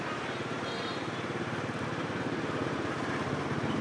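Small motorbike engine running steadily at low speed under a pillion rider, with road and wind noise.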